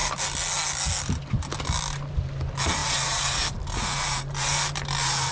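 Fishing reel's drag screaming as line is stripped off in surges, a long run and then three shorter ones with brief breaks, while a shark attacks the hooked yellowfin tuna. A steady low hum runs underneath.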